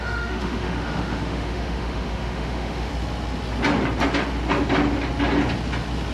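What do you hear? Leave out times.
Komatsu PC78US excavator's diesel engine running steadily while its arm pulls at a tree.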